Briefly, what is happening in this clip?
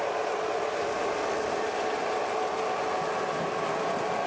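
Several three-rail O-gauge model trains running at once: a steady rumble and rattle of wheels on the track, with electric motor whine that drifts slowly in pitch.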